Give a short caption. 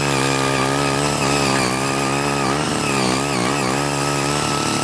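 Small petrol engine of a walk-behind rotary tiller running steadily under load as its tines churn into hillside soil.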